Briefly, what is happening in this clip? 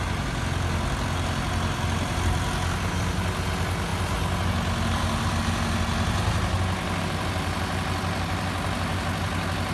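Diesel engines of a tractor and a backhoe loader running at idle, a steady low rumble.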